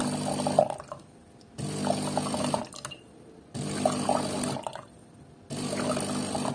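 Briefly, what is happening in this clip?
A De'Longhi Dinamica fully automatic coffee machine rinsing its LatteCrema milk frother on the clean cycle.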